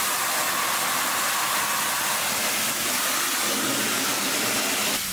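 Fire hose nozzle discharging a powerful water jet: a loud, steady hiss that cuts off abruptly about four and a half seconds in.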